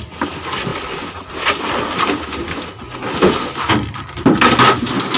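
A detached car headliner panel being handled and dragged inside a bare car body: irregular rustling and scraping, with several louder scrapes or knocks.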